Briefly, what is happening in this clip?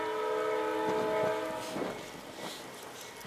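Diesel locomotive air horn sounding a chord of several steady notes for the grade crossings: a long blast.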